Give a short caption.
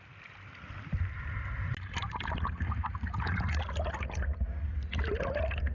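Stream water rushing, heard from under the surface.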